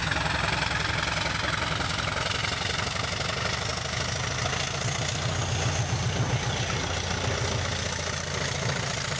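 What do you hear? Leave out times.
English Electric Class 20 diesel locomotive working hard as it hauls a passenger train.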